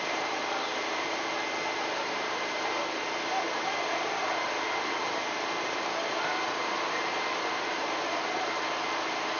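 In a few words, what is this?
background voices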